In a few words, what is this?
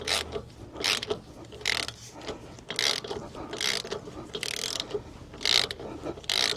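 ratchet wrench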